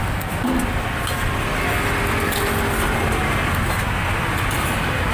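Light clicks and scrapes of a metal spatula on a flat griddle as khanom bueang crepes are folded and lifted off, over a steady low background rumble. A sharp click about half a second in is the loudest sound.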